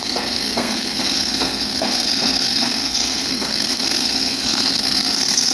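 Gaggia Babila super-automatic espresso machine running as it heats up for steaming: a steady hum with a hiss, the hiss growing louder near the end as steam starts to come out of the steam wand.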